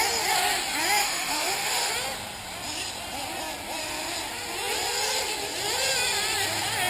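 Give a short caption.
Several 1/8-scale nitro RC buggy engines running at once, their high-pitched whine rising and falling as the cars accelerate and brake around the track.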